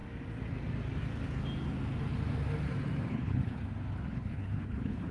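Road traffic passing close by: motor vehicle engines giving a steady low hum that swells a little and fades back.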